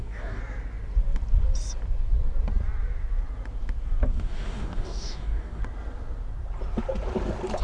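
Bird calls a few times, harsh and pitched, over a steady low rumble, with two short high hissing sounds in between.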